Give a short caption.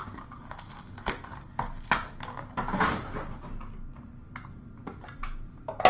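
A box of hockey trading cards being unpacked by hand: cardboard and paper packaging handled, wrappers crinkled and torn open, with irregular light taps and knocks as pieces are set down and dropped.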